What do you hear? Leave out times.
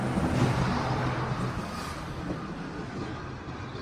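Road vehicle traffic noise.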